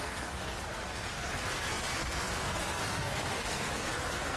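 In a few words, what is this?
noise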